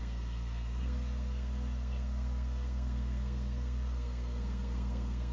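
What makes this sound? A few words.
truck engine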